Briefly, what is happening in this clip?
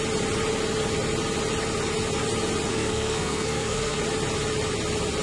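2005 Nissan Maxima's 3.5-litre V6 idling steadily after new ignition coils and spark plugs, an even hum with a constant whine over it.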